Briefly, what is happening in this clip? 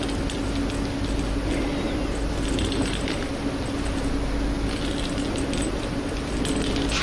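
Light clicks and rattling taps of a small toy ball bouncing and rolling on a tile floor as a cat bats at it, in scattered clusters.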